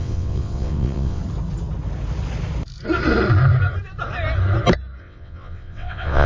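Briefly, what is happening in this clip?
A trolling boat's engine drones steadily under wind and water noise.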